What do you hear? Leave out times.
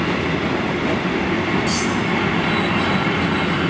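A long freight train of bogie wagons rolling past at close range behind a GB Railfreight Class 66 diesel locomotive, with steady wheel-on-rail noise and a few brief high wheel squeals.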